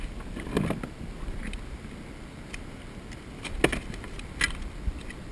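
Low, steady wind and water rumble on a camera aboard a kayak, with a few sharp clicks and knocks. The loudest two come a little under a second apart past the middle, as a caught sea bass is unhooked and taken in a lip grip on the plastic hull.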